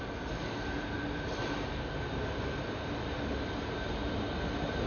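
London Underground tube train approaching and running into a deep-level platform: a rumbling rail noise that grows steadily louder, with a steady high whine over it.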